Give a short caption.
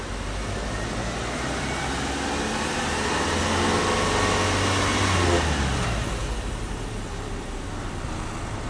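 Subaru Legacy B4 2.5i's 2.5-litre flat-four boxer engine heard from behind at the exhaust tailpipe, revved slowly with the car standing still.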